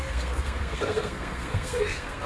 Binaural recording of a tram ride from Arena to Könyves Kálmán körút.
Recorded with Soundman OKM on Zoom H2n.
Közép-Magyarország, Magyarország, January 2017